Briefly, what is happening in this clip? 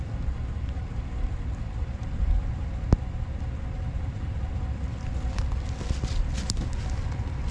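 Wind buffeting the microphone in a steady low rumble.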